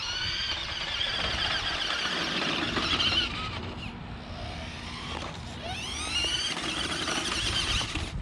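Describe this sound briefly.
The stock electric motor and gears of a 1997 Radio Shack Enforcer RC truck whining in low gear.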